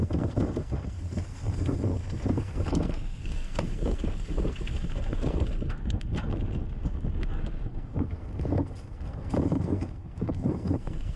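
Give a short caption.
Mountain bike descending a rough dirt trail at race pace, heard from a point-of-view camera: wind buffeting the microphone over a constant rattle and clatter of the bike and its tyres on dirt.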